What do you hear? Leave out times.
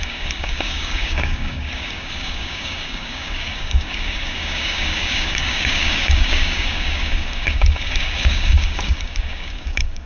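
Mountain bike rolling fast down a loose gravel trail: tyres crunching over stones and wind rumbling on the camera microphone, with frequent knocks and rattles from the bike over bumps.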